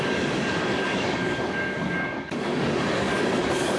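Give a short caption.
Loaded potash hopper cars of a freight train rolling past at track speed.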